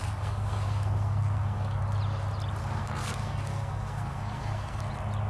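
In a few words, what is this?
hum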